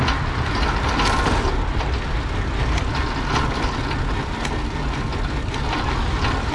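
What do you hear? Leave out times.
Steady wind rumble on the microphone of a bicycle-mounted action camera while riding, with rolling noise and scattered clicks and rattles from the bicycle.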